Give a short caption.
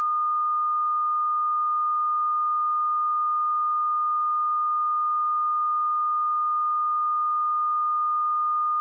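Steady line-up test tone played with SMPTE colour bars on a videotape leader: one pure, unwavering pitch, the reference tone for setting audio levels.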